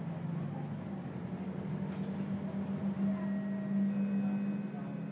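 Scania K230UB bus's five-cylinder diesel engine heard from inside the passenger cabin, pulling with its note climbing steadily and growing louder, then easing off near the end.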